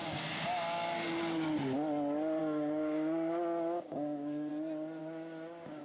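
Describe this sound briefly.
BMW 3 Series rally car's engine running hard as the car goes through a bend and pulls away.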